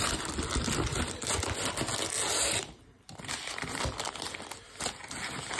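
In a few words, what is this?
plastic wrap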